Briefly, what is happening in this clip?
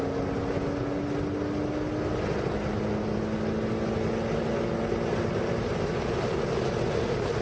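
Porsche engine heard from inside the car on a racetrack lap, its pitch climbing slowly under throttle and dropping back at a few gear changes, over heavy wind and tyre noise.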